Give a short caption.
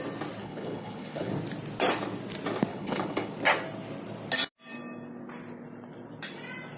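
Water hitting hot oil and onion masala in a pan sizzles loudly.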